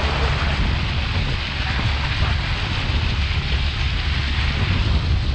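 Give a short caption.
A motorboat's engine running steadily at cruising speed, with water rushing past the hull and wind buffeting the microphone.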